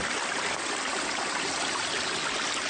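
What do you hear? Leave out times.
Steady rushing of running water, such as a creek or stream.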